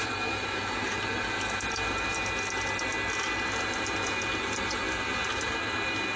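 Small electric cold-press screw oil expeller running steadily: a low motor hum with fine steady whining tones, and faint irregular ticks scattered through the middle as the seeds are pressed.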